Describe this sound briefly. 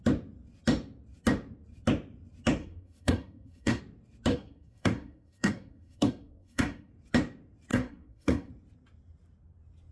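A hammer striking a socket used as a driver, tapping a new freeze plug into the bore of a Jeep 4.0 cylinder head.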